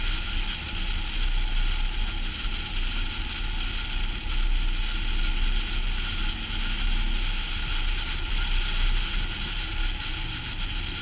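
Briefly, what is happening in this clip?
Volvo FH16 truck with its 16-litre straight-six cruising on a snow-covered road.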